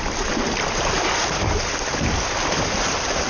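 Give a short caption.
Rushing, rippling water of a shallow stream riffle running past a sit-on-top kayak's hull, with a few dull low thumps mixed in.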